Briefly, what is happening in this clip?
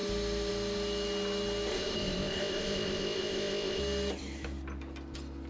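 OCA vacuum laminating machine running its vacuum pump with a steady hum while a phone screen is laminated under vacuum.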